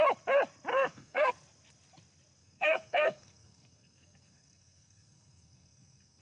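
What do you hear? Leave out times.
Beagles giving tongue while trailing a rabbit: quick runs of short, ringing barks.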